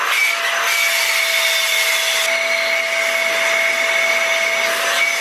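Dyson vacuum running with the Lint Lizard's long flexible hose attached, drawing air through the tube as it is fed into a dryer's lint-trap opening. It is a steady rush of air with a steady motor whine.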